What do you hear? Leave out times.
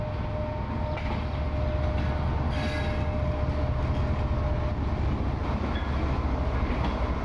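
Pakistan Railways GEU-40 diesel-electric locomotive running through under power at the head of a long freight train.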